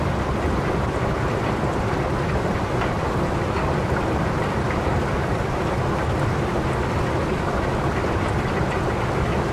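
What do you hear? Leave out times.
Rain falling steadily, an even, unbroken wash of drops.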